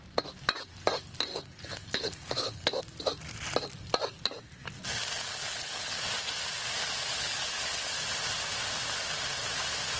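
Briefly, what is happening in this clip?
Food stir-frying in a steel wok: a metal spatula clicking and scraping against the pan.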